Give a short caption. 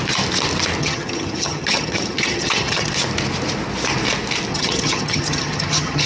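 Deck of tarot cards shuffled by hand: a run of many quick, irregular soft clicks as the cards slip and tap against each other.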